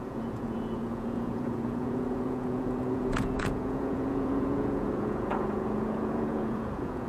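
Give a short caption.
Car driving along a road, heard from inside the cabin: steady road and tyre noise with a faint engine hum.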